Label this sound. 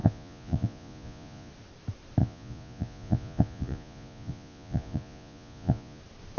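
bicycle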